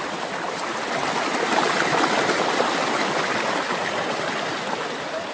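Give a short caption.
Fast, muddy floodwater rushing and churning.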